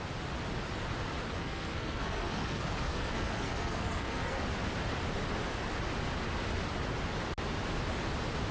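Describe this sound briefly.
Steady rushing of a waterfall, an even hiss-like noise of falling water with no distinct splashes.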